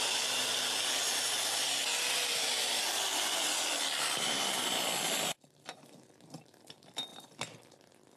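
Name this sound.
angle grinder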